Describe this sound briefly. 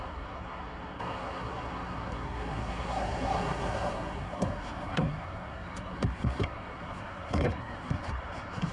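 Plastic trim and latches in an Audi Q3's boot and rear seat area being handled: scattered clicks, knocks and thumps in two busy spells.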